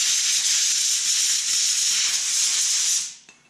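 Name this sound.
die grinder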